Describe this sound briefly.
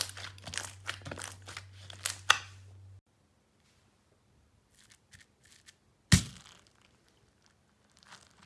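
Hands squishing and kneading glossy slime, a dense run of wet crackles and pops over a steady low hum.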